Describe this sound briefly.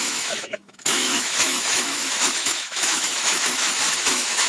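A small rotary hammer drilling into a wall with a core bit to cut a socket-box hole.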